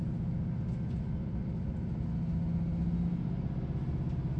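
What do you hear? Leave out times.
Class 156 Super Sprinter diesel multiple unit heard from inside the passenger saloon: its underfloor Cummins diesel engine running under power as the train pulls away, a steady hum.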